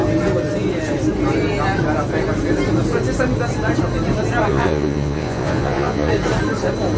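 Passengers chattering inside a car of the Corcovado electric rack railway, over the train's steady low rumble, as the opposite train passes close alongside.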